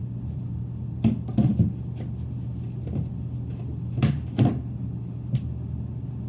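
Hoover vacuum cleaner motor running with a steady low hum, under a series of sharp knocks and clicks: three in quick succession about a second in, two louder ones near the middle, and one more a second later.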